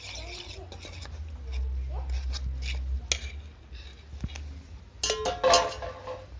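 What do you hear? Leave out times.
Spoon stirring and scraping in a metal saucepan, with scattered clinks of metal, over a steady low rumble.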